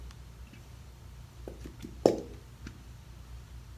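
A few light knocks and taps from a plastic glue bottle and bowls being handled while the glue is emptied out, the loudest about two seconds in, over a faint steady low hum.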